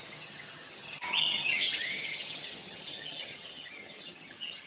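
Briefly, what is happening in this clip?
Outdoor ambience of insects and birds: a steady high insect whine with short chirps.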